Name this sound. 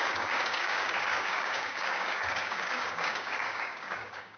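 applause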